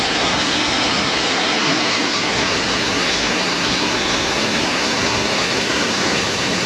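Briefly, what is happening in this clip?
Waterfall and rushing creek water in a narrow canyon, a loud, steady wash of falling water.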